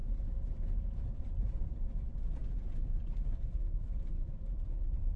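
Camper van driving on a sandy dirt track, heard from inside the cab: a steady low rumble of engine and tyres with a faint steady hum above it.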